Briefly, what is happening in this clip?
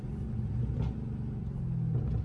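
Supercharged 6.2-litre Hemi V8 of a Dodge Charger Hellcat cruising at about 40 mph, heard from inside the cabin: a steady low drone through an exhaust with the mufflers and resonators cut out and the catalytic converters kept.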